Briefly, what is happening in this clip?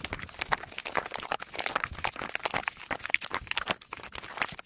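Paper cups being crumpled and torn by hand: dense crinkling and crackling.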